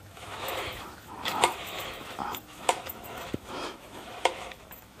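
Parts of a plush-covered cat tree being handled and fitted together: fabric rustling with about four sharp knocks as the top perch is set in place.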